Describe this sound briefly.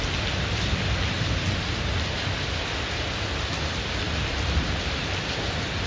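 Heavy rain falling steadily, an even hiss of drops splashing on the ground and on the surfaces around.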